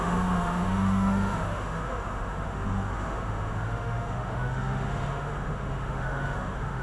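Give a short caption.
Heavy diesel engines of a Hitachi EX2600 mining excavator and a haul truck running, their pitch rising and falling as they rev under load.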